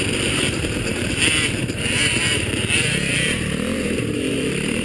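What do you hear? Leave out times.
Dirt bike engine heard close up from on board while riding, its pitch climbing and dropping again and again as the throttle is opened and closed.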